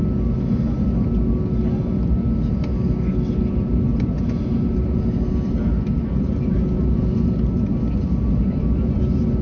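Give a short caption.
Airbus A321neo cabin noise while taxiing: the steady sound of its Pratt & Whitney geared turbofan engines at low thrust, heard through the cabin, over a deep rumble, with a few faint steady whining tones on top.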